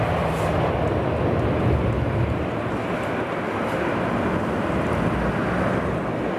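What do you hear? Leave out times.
Lockheed C-130HS Hercules' four Allison T56 turboprop engines running steadily as the aircraft taxis: a loud, even noise with a low hum beneath it.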